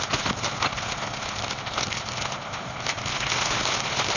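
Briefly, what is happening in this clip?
Flower wrapping paper crinkling and crackling as it is handled and folded around a bouquet, with many irregular sharp crackles.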